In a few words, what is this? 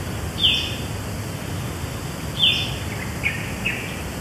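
bird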